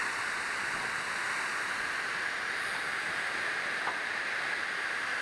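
Steady, loud rushing hiss of a fire hose's water jet spraying.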